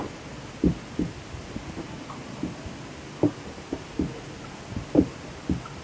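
Felt-tip marker writing on paper: faint, soft taps and knocks of the tip at uneven intervals, a dozen or so, as letters are formed.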